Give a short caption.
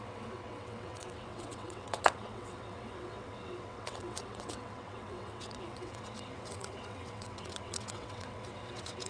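Metal soldering-iron tips clinking against each other and the wooden bench as they are handled.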